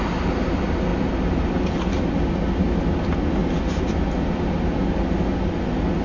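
Steady room noise, a constant hum and hiss, with a few faint light clicks.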